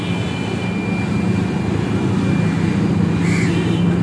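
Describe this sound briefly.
Domestic cat meowing.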